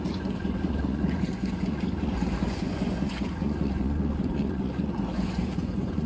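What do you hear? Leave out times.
Engine of an outrigger fishing boat running steadily, a constant low hum, with wind on the microphone.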